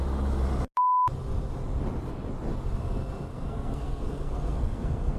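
A short steady beep tone, about a quarter of a second, is edited into the soundtrack about a second in, just after a brief dropout. Around it a Kawasaki Ninja ZX-6R runs steadily on the move, with road and wind noise picked up by a helmet microphone.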